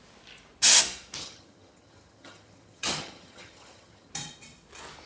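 Short blasts of compressed air from an air line fired into a stainless steel tube. There are four sharp bursts, the first by far the loudest, each dying away within about half a second. They are quite loud.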